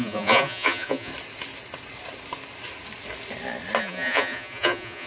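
Metal spoon stirring sliced onions and ginger in hot olive oil in a nonstick pot, clicking and scraping against the pan in a few sharp knocks about half a second in and again around three and a half to four and a half seconds in, over a faint sizzle of the oil.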